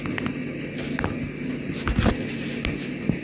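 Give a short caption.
An African grey parrot's beak and claws tapping and scratching close to the phone.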